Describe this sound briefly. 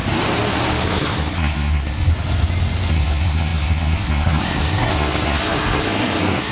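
Swamp Thing monster truck's supercharged V8 engine running loud and revving, its pitch rising and falling repeatedly as the truck drives.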